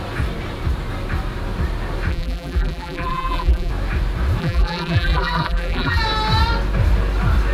vendors peddling, Traditional Markets, Binaural recordings, Sony PCM D100+ Soundman OKM II